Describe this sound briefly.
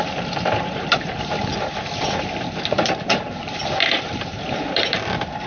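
Sailboat's inboard engine running steadily at low speed while mooring, with scattered sharp clicks and knocks of deck gear and lines.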